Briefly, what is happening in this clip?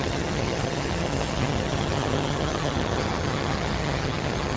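Fast mountain river rushing over boulders in white-water rapids: a steady, unbroken rush of water.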